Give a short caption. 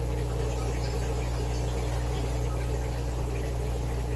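Steady low hum and water hiss of an aquarium's filter pump running.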